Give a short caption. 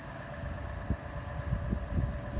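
Scania lorry's diesel engine running steadily to drive its Fassi loader crane's hydraulics as the crane lifts a shipping container, with a constant whine from the hydraulic pump and irregular low rumbles over it.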